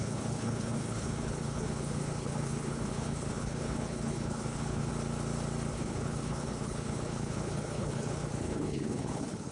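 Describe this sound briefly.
Homemade band sawmill driven by a 6.5 hp single-cylinder gas engine, running steadily under load as its band blade cuts through a cedar log.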